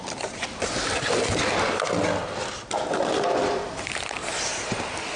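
Plastic-wrapped motorcycle muffler being slid out of its long cardboard box: cardboard scraping and rustling, with plastic wrap rustling and a scatter of light knocks.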